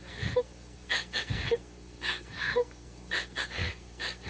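A person's voice making short, breathy gasping sounds, about a dozen in quick succession.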